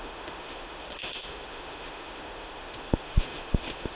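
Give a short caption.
Knife cutting and prying at a rotten log, a handful of short, sharp crackles and scrapes spread out with quiet gaps between them.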